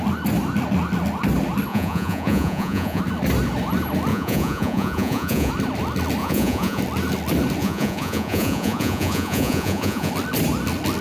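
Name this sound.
siren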